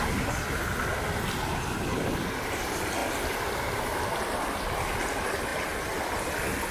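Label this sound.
stream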